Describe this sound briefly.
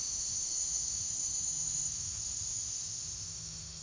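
Insects buzzing in the summer trees.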